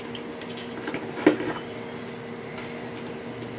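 A few faint clicks of a small porcelain tile piece and metal tile nippers being handled as the piece is set in the jaws, with one sharper click about one and a half seconds in, over a steady low hum.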